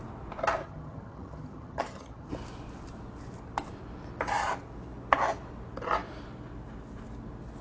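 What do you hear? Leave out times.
Kitchen knife chopping and scraping lime zest and garlic paste on a plastic cutting board. The blade knocks on the board at irregular intervals, singly or two or three at a time, with short scraping strokes between.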